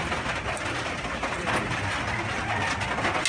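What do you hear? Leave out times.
Close-miked eating of pancit canton noodles: chewing and mouth sounds.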